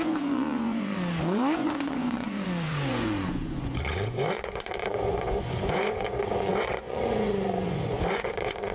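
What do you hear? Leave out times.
Exhausts of an Audi R8 Plus V10 and a Jaguar F-Type R supercharged V8, stationary.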